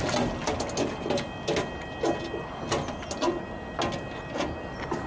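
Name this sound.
level crossing alarm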